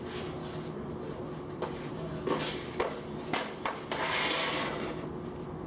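Ice skate blades on a thin sheet of homemade ice: several sharp clacks about two to four seconds in, then a longer scrape.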